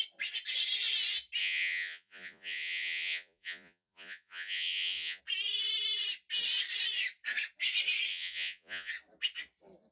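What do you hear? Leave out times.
A piglet squealing as it is held for an intramuscular injection.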